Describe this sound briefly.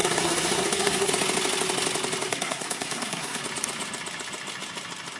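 Hatz E95 air-cooled diesel engine running at a steady speed.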